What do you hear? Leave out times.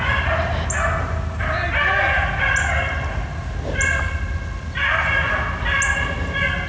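A pack of hunting dogs baying while they run a rabbit's trail.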